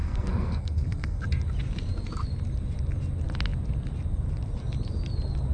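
Kitten eating wet cat food from a metal tray: small wet lapping and chewing clicks over a steady low rumble. A short rustle comes near the start as a treat is squeezed out of its pouch onto the tray, and one louder click comes a little past halfway.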